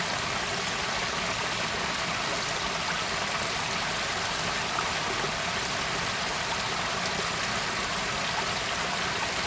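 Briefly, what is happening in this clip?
Waterfall.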